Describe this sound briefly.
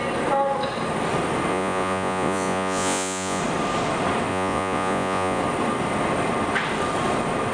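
Breda 3000-series Metrorail car standing at the platform with its doors open, its onboard equipment running with a steady hum and a high, even whine.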